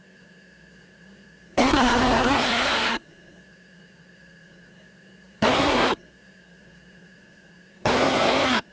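Aircraft intercom/radio audio in a Beech T-34A Mentor: between stretches of faint steady electrical hum, the microphone keys open four times without speech. Each time, a loud rush of engine and wind noise comes in and then cuts off abruptly.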